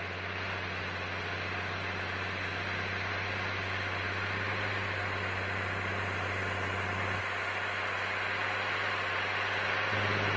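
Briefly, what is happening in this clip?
Belarus MTZ 1221.5 tractor's six-cylinder diesel engine running steadily under load as it pulls a subsoiler through the soil, growing louder as the tractor approaches.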